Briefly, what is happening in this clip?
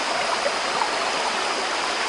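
Shallow stream running over rocks, a steady rushing.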